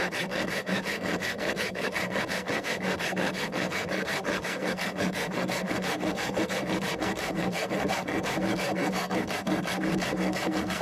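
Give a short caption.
Saw cutting through bamboo, a steady run of rapid back-and-forth strokes that goes on without a break.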